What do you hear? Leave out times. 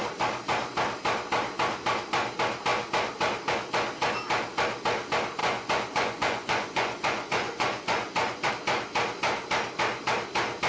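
Power hammer striking a glowing steel bar in a spring die, drawing a tenon down round.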